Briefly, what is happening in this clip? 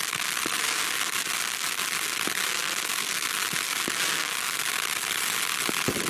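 Fountain firework burning: a steady hiss of spraying sparks, with scattered sharp pops and crackles.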